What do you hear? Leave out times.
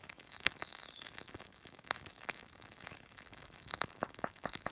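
Freshly lit campfire of split dry wood crackling.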